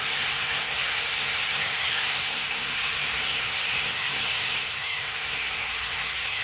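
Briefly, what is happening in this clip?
Beef bulgogi and bean sprouts sizzling hard in a hot non-stick wok while being stir-fried with wooden chopsticks.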